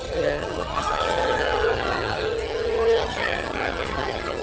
No., Jishan Street, Ruifang District, New Taipei City, Taiwan - Audio Postcard, Taiwan, JiuFen Old Street (九份老街), 12 11 2018
Recorded street scene at JiuFen Old Street (九份老街) with my Tascam DR-40
Voices of vendors, visitors and an erhu player in the background.
Find more recordings trough following link:
12 November 2018, 11:00